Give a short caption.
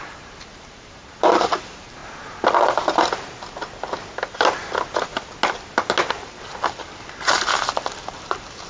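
Handling noise from a compression gauge and its metal adapters being put away in a hard plastic carrying case: irregular clicks, knocks and rattles of metal fittings against plastic, spread over the whole stretch with several sharper knocks.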